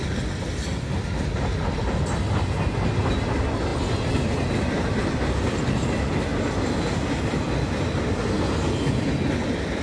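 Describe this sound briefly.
Freight train's tank cars and other freight cars rolling past at close range: a steady rumble and clatter of wheels on the rails.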